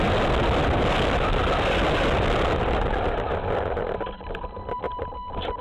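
Radio-controlled car driving, heard from a camera on its rear spoiler: a loud, even rush of drivetrain, tyre and wind noise that fades away about two and a half seconds in as the car stops. After that come scattered clicks of hands on the chassis and a steady high beep.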